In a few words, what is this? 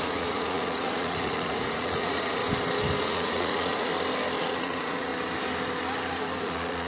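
engine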